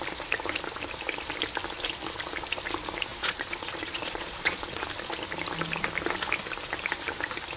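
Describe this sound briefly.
Soup simmering in a pan, a steady bubbling hiss dotted with small crackling pops.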